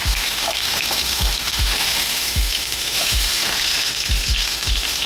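Vegetable oil sizzling and crackling in a hot skillet under two flour-dredged ribeye steaks as they sear and are turned over with tongs. Soft low knocks come at irregular intervals.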